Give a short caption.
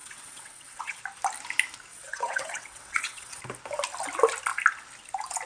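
Water in a plastic tub sloshing, trickling and dripping as a dye bath is stirred by hand and spoon.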